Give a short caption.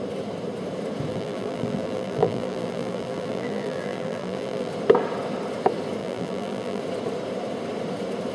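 Distant aerial fireworks bursting as sharp, scattered pops, about seven in all at irregular intervals.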